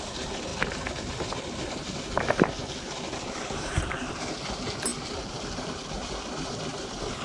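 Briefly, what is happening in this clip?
Steady rushing of river water.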